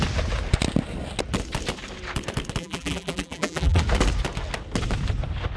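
Rapid, overlapping gunfire from several guns shooting at once. About three and a half seconds in comes a louder, deeper blast as a Tannerite target detonates.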